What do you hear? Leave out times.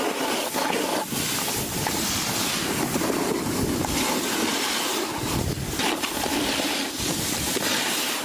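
Snowboard riding downhill: the steady scrape and rumble of a board's base and edges over hard-packed snow, mixed with wind rushing over the microphone, which gusts into low rumbles now and then.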